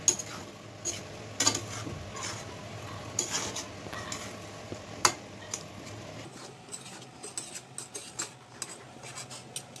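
Spatula stirring and turning rice in a metal pan, scraping and clinking against the pan at irregular moments, more often in the second half.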